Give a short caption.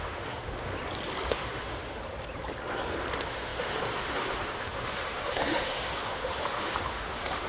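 Small waves lapping at a gravel shoreline: a steady wash of water noise with a few faint ticks of small splashes.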